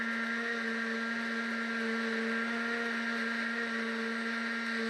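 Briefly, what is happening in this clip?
Electric countertop blender running steadily, blending a full jug of falsa berry juice with a steady motor hum.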